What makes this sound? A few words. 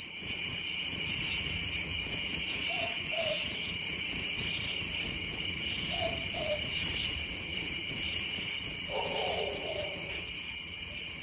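cricket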